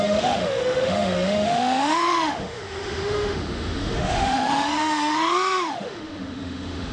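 FPV freestyle quadcopter's brushless motors and propellers whining, heard from on board. The whine climbs in pitch as the throttle is punched and drops away sharply twice, about two seconds in and again about six seconds in, as the throttle is cut for a flip or dive, then climbs again near the end.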